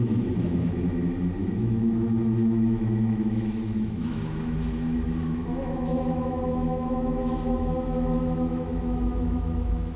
ausschnitt aus vokalem ausstellungseröffnungskonzert mit applaus
soundmap nrw:
social ambiences/ listen to the people - in & outdoor nearfield recordings